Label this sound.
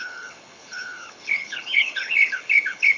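troupial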